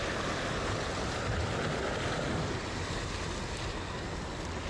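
Steady wind noise buffeting the microphone, mixed with the wash of the sea, gusting a little louder about one and a half seconds in.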